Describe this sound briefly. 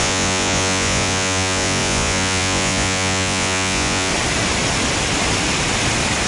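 Waterfall's steady rush of falling water, an even hiss that holds without change.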